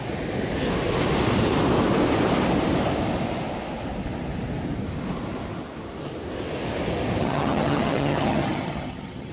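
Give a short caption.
Pacific surf breaking and washing up a sandy beach.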